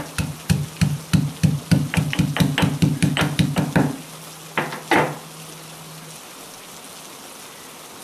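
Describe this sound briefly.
Ginger being pounded in an iron mortar and pestle.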